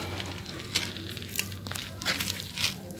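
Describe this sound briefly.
Thin plastic water bottle crinkling and crackling in short, irregular bursts as it is handled and tipped out.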